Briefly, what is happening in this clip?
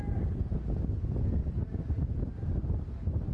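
Chickens in wire show cages, with a rooster crowing.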